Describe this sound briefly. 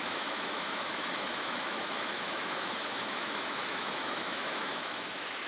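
Steady rush of water pouring over a low weir step and churning through a small stone channel; its level and tone shift a few times.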